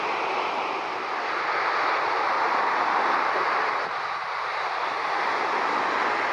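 A steady rushing roar with no clear tone or rhythm: a taxiing Airbus A380's jet engines blended with road traffic noise.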